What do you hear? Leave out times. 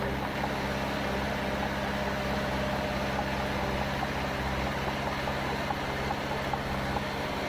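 Heavy diesel engine of earthmoving machinery running steadily.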